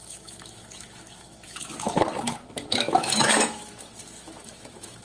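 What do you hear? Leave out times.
Kitchen tap running into the sink while a plate is washed by hand under the stream: water splashing off the plate and hands, louder in several surges, with a few short knocks.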